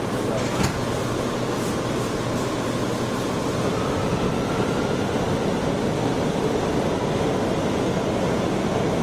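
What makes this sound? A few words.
subway train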